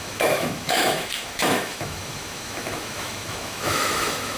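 Four short, sharp clicks and knocks in the first two seconds, from a small plate on a wooden floor being nudged by a Border Collie puppy. A faint steady tone follows near the end.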